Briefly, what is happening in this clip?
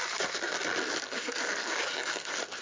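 A rubber balloon stuffed with crumbled expanded polystyrene (icopor) is worked and knotted in the fingers: a dense run of small irregular clicks and rustles from the rubber and the foam bits inside.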